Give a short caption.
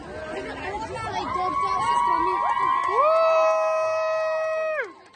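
Crowd chatter.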